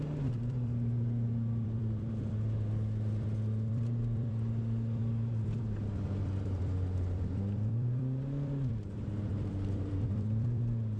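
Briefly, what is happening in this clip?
Car engine heard from inside the cabin while driving over snow. The engine note holds steady for a while.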